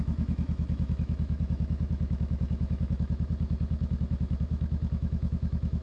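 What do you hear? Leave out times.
Honda Rebel 500's parallel-twin engine running steadily at low speed, heard from the saddle, with no big rise or fall in revs.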